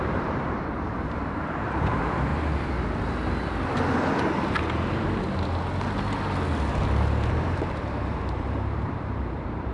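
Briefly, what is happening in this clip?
Exhaust of a 2006 Honda S2000 (AP2) 2.2-litre four-cylinder through an ASM I.S.Design silencer kit. The engine runs at low revs with small rises and falls.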